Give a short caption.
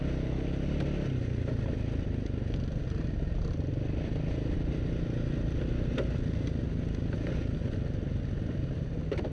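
ATV engine running steadily under load as the quad climbs a rough trail.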